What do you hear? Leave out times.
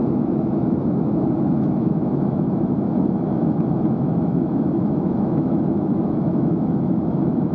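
Steady cabin noise inside a Boeing 737-800 in flight: an even, low rumble of the jet engines and air rushing past the fuselage, unchanging throughout.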